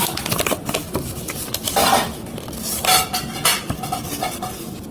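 Sheet of paper rustling and crinkling as it is folded and creased by hand, in irregular short bursts with a few sharp crackles.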